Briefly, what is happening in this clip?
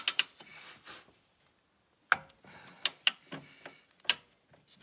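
Metal parts clicking and rattling as components are handled and fitted in a snowmobile's engine bay.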